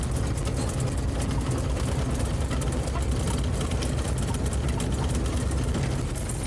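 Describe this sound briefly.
UAZ-469B's 2.5-litre four-cylinder petrol engine running steadily, heard from inside the cab as the jeep crawls along a rough dirt track, with scattered knocks from the body and suspension.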